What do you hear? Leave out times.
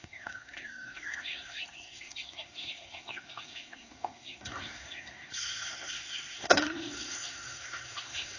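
Small birds chirping in the background throughout, over scattered clicks of kitchen utensils.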